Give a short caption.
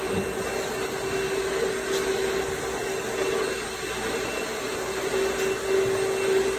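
An electric motor running steadily with a constant whine over a rushing, vacuum-like noise.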